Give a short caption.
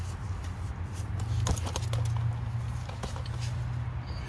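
Sharp metallic clicks and clinks of shock absorber hardware (washers, lock nut.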